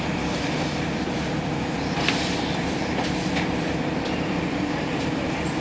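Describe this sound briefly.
Interior drone of a 2012 Nova Bus LFS city bus with a Cummins ISL9 diesel engine, heard from inside the cabin, running steadily as the bus crawls at walking pace, with a few light rattles.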